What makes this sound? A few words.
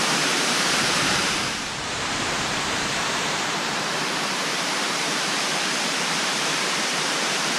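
waterfall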